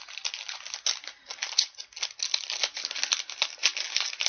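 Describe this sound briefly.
Foil Pokémon card booster pack wrapper crinkling steadily as it is handled, with many small crackles.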